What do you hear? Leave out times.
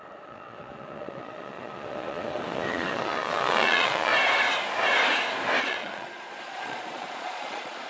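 VR double-deck InterCity train hauled by an Sr1 electric locomotive passing at speed.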